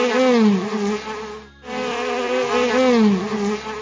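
Bee buzzing, a loud pitched drone that dips in pitch once. It breaks off briefly about two seconds in, and the same buzz starts again with the same dip.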